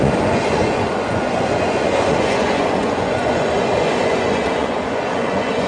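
Chichibu Railway's vintage passenger coaches rolling past at close range, their wheels running on the rails in a steady rumble that slowly fades as the last coaches go by.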